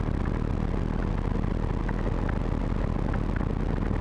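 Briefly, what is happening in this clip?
A Calidus gyroplane's pusher engine throttled back to idle, running steadily under the rush of airflow, heard from inside the cockpit during a gliding descent to land.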